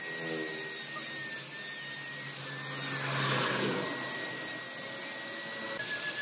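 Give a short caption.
Power tool carving wood, running with a steady high whine that wavers a little under load; the whine shifts abruptly a couple of times.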